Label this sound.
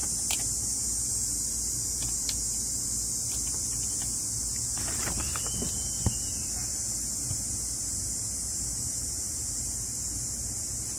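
typewriter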